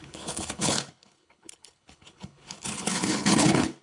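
Hands brushing and scraping over a cardboard shipping box and its paper label, with small clicks and taps. The handling comes in two spells, in the first second and again past the middle, with a near-quiet gap of about two seconds between.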